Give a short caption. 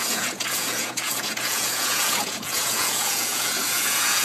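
Garden hose running steadily into a plastic kiddie pool, with a pit bull splashing in the water and biting at the stream.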